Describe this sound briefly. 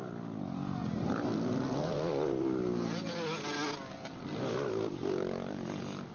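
Dirt-bike engines racing on a dirt track, revving up and dropping back again and again as the riders accelerate and shift.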